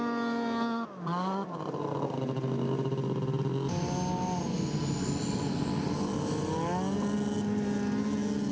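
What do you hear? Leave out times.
Snowmobile engines running hard on sand at a steady high-pitched note.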